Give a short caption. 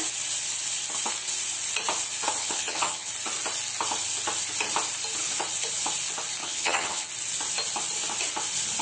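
Chopped onions, curry leaves and tomato sizzling in hot oil in a metal pot, with a steady hiss, while a metal spoon stirs them and clicks and scrapes against the pot.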